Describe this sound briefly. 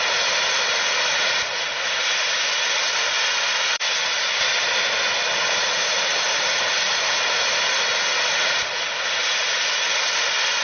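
Steam locomotive blowing off steam through its safety valves: a loud, steady, roaring hiss that hardly varies.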